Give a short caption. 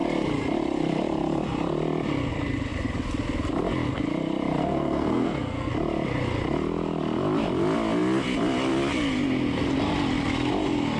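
Yamaha dirt bike engine under racing throttle, revving up and down as the rider works through the gears.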